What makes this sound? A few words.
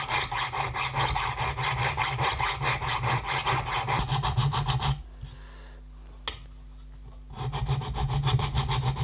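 metal file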